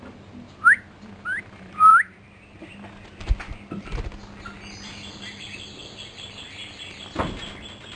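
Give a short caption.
Common myna calling.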